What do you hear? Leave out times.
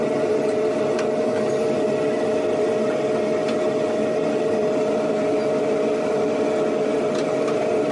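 Steady, loud drone of running workshop machinery with a constant whine.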